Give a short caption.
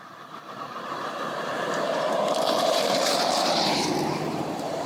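Classic cars driving past one after another, each engine and tyre sound rising and fading away.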